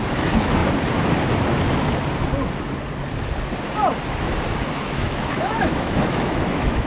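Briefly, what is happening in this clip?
Sea waves breaking and washing over the rocks of a breakwater, swelling and easing, with wind buffeting the microphone.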